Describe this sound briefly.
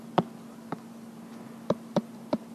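Stylus tapping and clicking on an iPad's glass screen during handwriting: about a dozen sharp, irregularly spaced taps, over a steady low hum.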